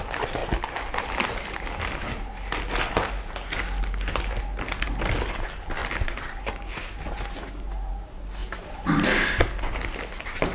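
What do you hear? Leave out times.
Brown cardboard book packaging being opened by hand, torn and crinkled in irregular rips and rustles.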